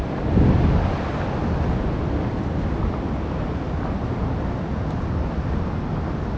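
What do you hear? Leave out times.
Steady wind rushing and buffeting on an action camera's microphone.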